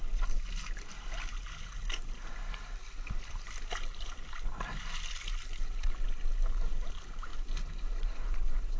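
Shallow sea water sloshing and splashing around rocks as feet in swim fins move in it, with irregular knocks and clicks.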